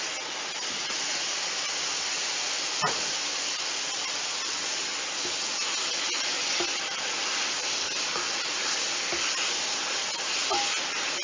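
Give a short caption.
Sauce and egg noodles sizzling and hissing in a hot Lodge 9-inch cast iron mini wok as the noodles are tossed with a wooden spoon.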